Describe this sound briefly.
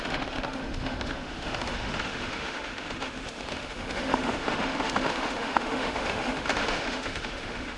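Mountain bike riding over a rough dirt trail: steady wind rumble on the onboard camera's microphone, with tyre noise and many small rattles and knocks from the bike over the bumps.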